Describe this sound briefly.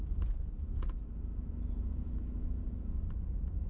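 Steady low rumble of a car driving along a town street, heard from inside the cabin, with frequent small rattles and clicks.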